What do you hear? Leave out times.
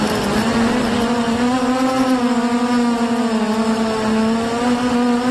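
Multirotor drone's motors and propellers whining steadily as heard from the onboard camera, the pitch dipping and rising slightly as it manoeuvres.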